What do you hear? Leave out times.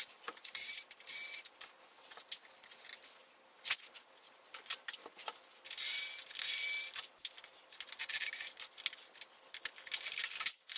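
Sped-up disassembly of a plastic upright vacuum cleaner: a dense, irregular run of quick clicks, clatters, rattles and squeaks from plastic parts, screws and tools.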